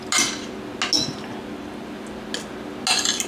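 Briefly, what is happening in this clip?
Metal spoon and fork clinking and scraping on a ceramic plate: a string of sharp, irregular clinks, some in quick pairs.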